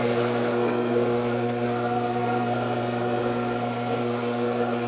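Electric motor of a commercial vegetable cutter fitted with a shredding disc, running steadily with an even hum and a few fixed tones.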